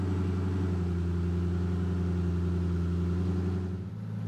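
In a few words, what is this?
car engine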